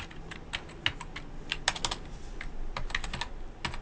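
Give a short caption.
Typing on a computer keyboard. A few scattered key clicks.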